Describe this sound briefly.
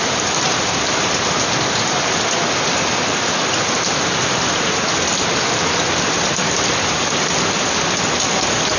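Steady rain falling into water-filled plastic tubs and onto wet ground, countless drops splashing on the water surfaces.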